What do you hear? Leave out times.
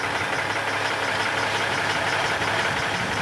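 Heavy lorry engine idling with a steady low hum.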